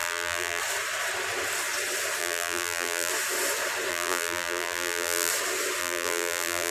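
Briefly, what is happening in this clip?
A steady rushing noise with a faint low hum underneath.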